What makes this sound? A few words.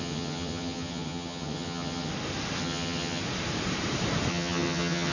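wind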